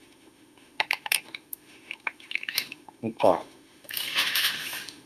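A person chewing a bite of burger close to the microphone: faint scattered clicks and crunches of the food in the mouth, a brief hum about three seconds in, and a soft rustling hiss near the end.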